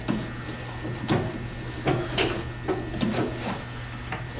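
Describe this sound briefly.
Three-jaw lathe chuck being worked open and shut, with irregular metallic clicks and knocks as a short steel tube is set and clamped between the jaws, over a steady low hum.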